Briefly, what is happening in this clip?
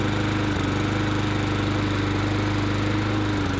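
Mountfield SP470 self-propelled petrol lawnmower engine running steadily at an even pitch while its newly fitted drive cable is tested.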